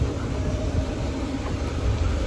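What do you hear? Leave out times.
Low, steady street rumble with an SUV driving past close by.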